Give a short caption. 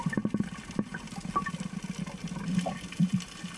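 Muffled water sounds picked up by an action camera at and under the sea surface. Dull sloshing and splashing come first.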